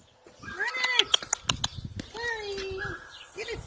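A small puppy whining in a few short pitched cries, with one longer drawn-out cry about two and a half seconds in. A quick run of sharp clicks comes between the cries, around one and a half seconds in.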